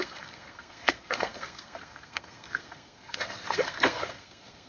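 Water splashing in irregular bursts, loudest a little over three seconds in: a hooked carp thrashing at the surface as it is being landed.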